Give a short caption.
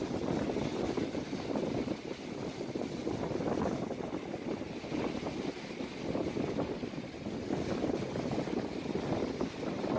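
Wind gusting on the microphone over waves breaking on a sandy shore, loud and uneven.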